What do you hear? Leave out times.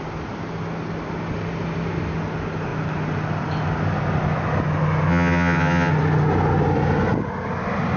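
A motor vehicle on the street.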